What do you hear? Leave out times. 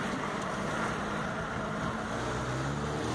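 Road vehicle noise, steady throughout.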